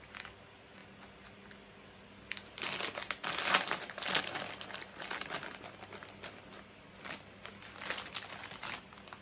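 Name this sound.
plastic bag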